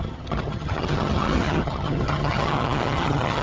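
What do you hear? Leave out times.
Wind buffeting the microphone while skiing downhill, with the hiss and scrape of skis on snow swelling and easing through the turns.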